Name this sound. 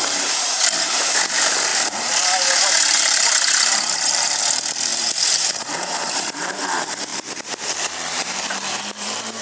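car engine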